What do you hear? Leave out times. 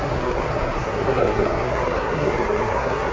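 MTR M-train electric multiple unit running through a tunnel, heard from inside the car: a steady rumble of wheels on rail and running gear with a faint hum.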